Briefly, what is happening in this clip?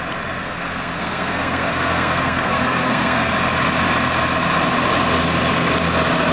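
A fire truck drives past.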